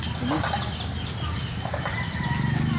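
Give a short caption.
Chickens clucking and small birds chirping in the background of a farmyard.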